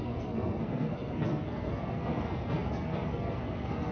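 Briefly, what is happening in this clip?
Seoul Subway Line 1 express train running at speed on surface track, heard from inside a carriage. It makes a steady low rumble of wheels on rail, with a few faint, irregular clicks.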